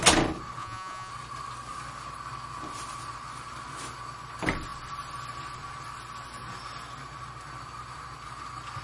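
A couple of sharp knocks of a door or cupboard just after the start and another about four and a half seconds in, over a steady electrical hum. Near the end a tap is turned on and water starts running.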